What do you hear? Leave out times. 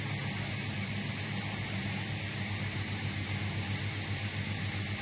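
Atlas Copco GA90+ oil-injected rotary screw air compressor running steadily at working pressure and temperature: a constant low hum under an even rushing of air.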